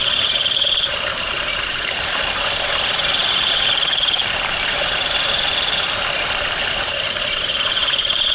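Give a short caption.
A chorus of frogs calling from the pond.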